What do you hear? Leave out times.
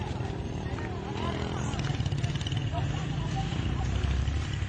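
Small motorcycle engines running close by, a steady low drone, with people's voices over it.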